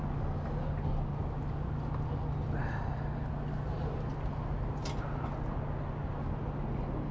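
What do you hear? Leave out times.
Busy street traffic with a steady low hum underneath, and faint voices of people nearby.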